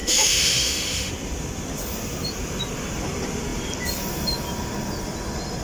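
London Underground 1973 Stock Piccadilly line train standing at the platform: a short burst of compressed-air hiss about half a second in, after a couple of light knocks, then a steady low hum from the train.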